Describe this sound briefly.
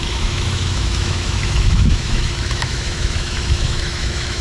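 Wind rumbling and buffeting on the microphone over a steady background hiss.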